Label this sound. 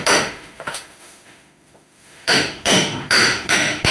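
hammer and chisel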